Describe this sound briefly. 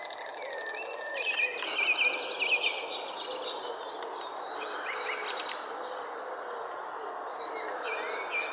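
Several small birds chirping and singing throughout, many short high calls overlapping, over a steady low background noise.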